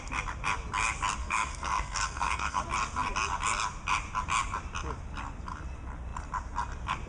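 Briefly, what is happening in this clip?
Flock of flamingos honking.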